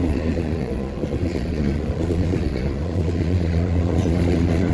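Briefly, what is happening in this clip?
Freight train cars rolling slowly past close by: a steady rumble of steel wheels on rail with the clickety-clack of wheels over rail joints, the loudness swelling and easing as each car goes by.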